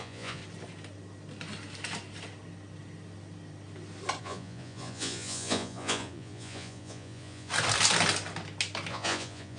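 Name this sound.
clicks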